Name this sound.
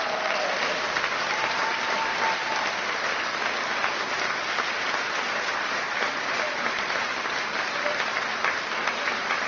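applause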